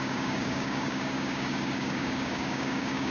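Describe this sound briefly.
Large band sawmill running steadily with no cut being made, its drive and blade giving a continuous mechanical hum with held tones.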